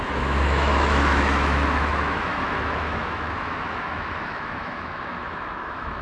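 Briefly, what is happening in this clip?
A car passing close by from behind.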